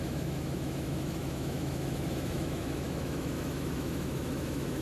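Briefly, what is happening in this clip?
Helicopter in flight, its rotor and engine running at a steady drone with a strong low hum, heard from inside the cabin.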